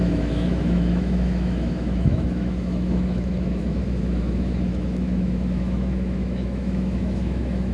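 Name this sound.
vehicle engine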